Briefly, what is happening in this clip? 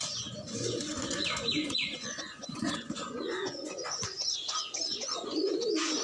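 Nesting domestic pigeons cooing over and over in low, rolling phrases, broken by a few brief loud bursts of rustling and knocking.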